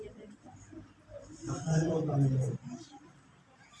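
A man speaking: one short phrase about two seconds in, with quiet pauses around it.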